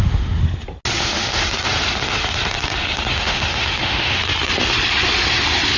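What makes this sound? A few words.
water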